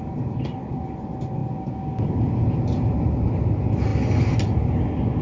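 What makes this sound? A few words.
ambient noise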